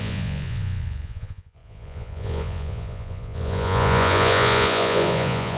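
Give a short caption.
Small-displacement motorcycle engines being revved in a series of short edited clips that break off abruptly, with one or two revs in each, the pitch climbing and falling back.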